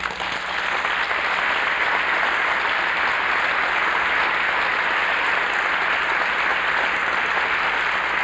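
A large audience applauding, building up within the first second and then holding steady.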